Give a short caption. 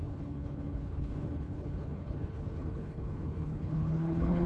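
Turbocharged four-cylinder engine of a stage 3 Audi A4 with a JHM TD05 20G turbo, heard from inside the cabin. It cruises steadily.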